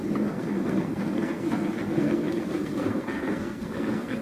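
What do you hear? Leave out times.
Small plastic wheels of a toddler's ride-on toy rolling across a hardwood floor, a steady low rumble with small knocks.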